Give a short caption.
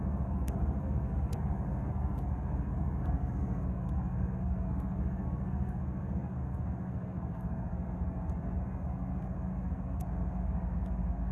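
Diesel-electric freight locomotive's engine running as it moves slowly along the track.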